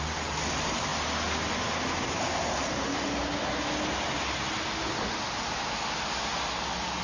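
Tram running: a steady rumble and rolling noise, with a faint tone that rises in pitch between about two and five seconds in.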